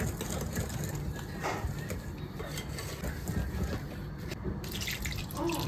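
Wire whisk stirring flour into a wet batter in a glass bowl: faint wet stirring with small ticks.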